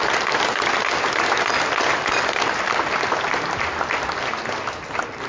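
Audience applauding, the clapping fading out over the last couple of seconds.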